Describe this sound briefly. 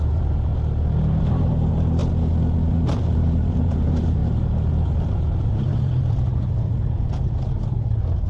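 Bajaj RE auto-rickshaw engine running while driving, a steady low drone whose pitch steps up and down a few times with throttle changes, with road noise.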